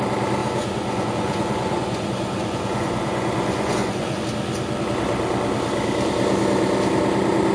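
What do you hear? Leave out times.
Mercedes-Benz Citaro facelift city bus idling while stationary: a steady, low engine drone.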